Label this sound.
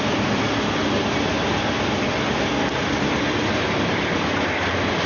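freight train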